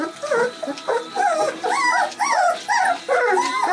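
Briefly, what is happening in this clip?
Several young Bernese Mountain Dog puppies whining and squeaking over one another, a steady stream of short cries that rise and fall in pitch.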